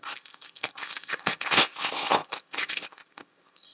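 Crinkling and crackling of a foil trading-card pack wrapper handled along with the cards, a quick, irregular run of crackles that is loudest in the middle and thins out near the end.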